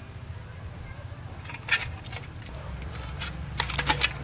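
Live magur catfish (walking catfish) squirming in a stainless steel bowl after salt was put on their heads to stun them. A few brief wet knocks against the metal come about two seconds in and a cluster near the end, over a low steady hum.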